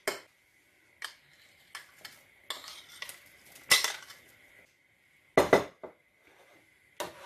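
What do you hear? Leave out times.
Metal spoon clinking and scraping against a ceramic bowl as boiled potatoes are mashed: a string of separate clinks.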